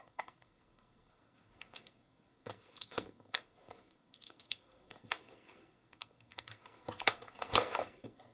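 Scattered small clicks and taps of metal screwdriver bits and a plastic bit case being handled as a bit is picked out and fitted to a precision screwdriver handle. The clicks come irregularly, a few at a time, and grow more frequent and loudest near the end.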